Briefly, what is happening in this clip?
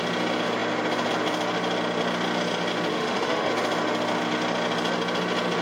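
Metal lathe running steadily at about 70 RPM, a constant mechanical whir with a steady hum, while a .249-inch reamer is fed from the tailstock through the drilled bore of a muzzleloader breech plug.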